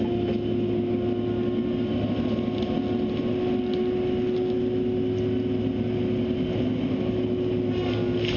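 John Deere 843J feller buncher running steadily at working revs, its diesel engine and hydraulics giving a constant hum with a steady high tone. Near the end there is a brief rustling crash as a cut white pine tips through the branches.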